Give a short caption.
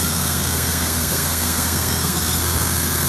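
Case International combine harvester running steadily while its unloading auger pours grain into a truck: an even engine hum under a wide hiss.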